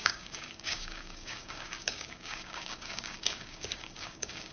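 A spoon stirring and tossing a wet mix of shredded zucchini, glass noodles and raw egg in a glass bowl, with irregular clicks and scrapes of the spoon against the glass.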